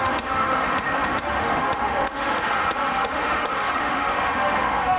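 Echoing din of a large sports hall full of overlapping voices, with scattered sharp thuds of volleyballs being hit and bounced on nearby courts.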